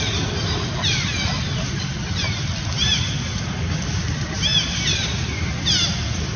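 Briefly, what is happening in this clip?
Repeated short, high chirping calls, each sliding downward in pitch, about a dozen at irregular intervals, over a steady low rumble.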